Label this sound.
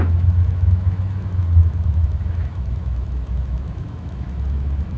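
room tone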